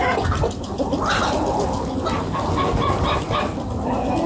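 Chickens clucking: a scatter of short, repeated calls.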